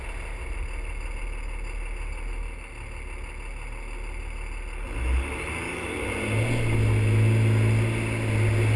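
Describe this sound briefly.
5.9-litre 24-valve Cummins turbo diesel of a 1999 Dodge Ram 2500 running as the truck drives, mixed with loud wind and road rush on a camera mounted outside the body.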